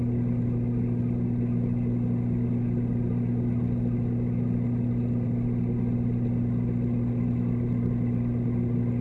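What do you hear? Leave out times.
Steady low hum of the reef tank's water pumps and powerheads, picked up underwater through the camera's waterproof housing, with two strong unchanging low tones.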